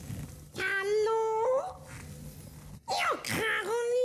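A ventriloquist's high-pitched puppet voice making wordless, drawn-out vocal sounds: one long held note about a second in that rises at its end, and another near the end that swoops sharply down in pitch before holding.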